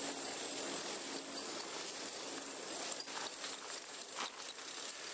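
Light metallic jingling and rattling close to the microphone, a run of irregular small clinks with a thin high ringing.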